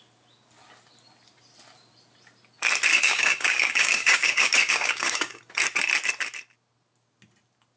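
Shredded daikon being tossed with mayonnaise in a glass bowl: a loud, rapid wet crackling for a few seconds, with a brief break before a last short burst. Before it, a faint rustle of salt being rubbed into shredded daikon by hand.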